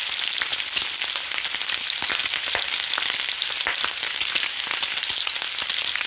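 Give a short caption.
Pan of mussels in sauce sizzling faintly on the stove, a dense crackle of fine pops.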